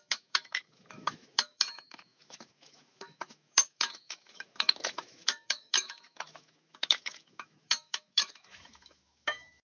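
Quick, irregular knocks and clinks of wood being split on a cast-iron kindling splitter. There are about twenty sharp strikes over nine seconds, many leaving a short metallic ring from the iron frame.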